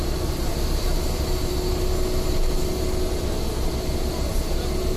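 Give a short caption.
City bus running at steady speed, heard from inside the passenger cabin: a loud low drone of engine and road noise, with a steady whine on top that drifts slightly in pitch.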